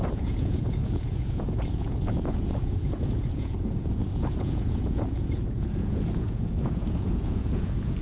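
Wind buffeting the microphone of a camera on a mountain bike rolling down a wet dirt road: a loud, steady low rumble. Scattered short ticks come from the tyres on the muddy, gritty surface.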